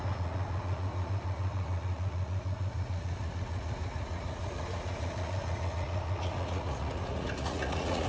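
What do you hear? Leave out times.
Diesel engine of a fire apparatus running steadily, a deep even drone with a fine regular throb.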